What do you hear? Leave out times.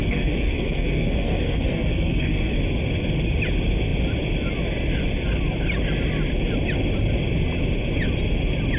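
Many short, high chirps from small birds, scattered throughout, over a steady high hiss and a low rumble of outdoor background.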